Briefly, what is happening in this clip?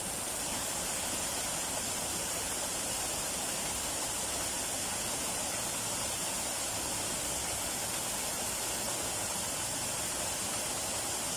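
Small waterfall pouring steadily down a rock face and splashing into the pool at its foot: an even, unbroken rush of falling water.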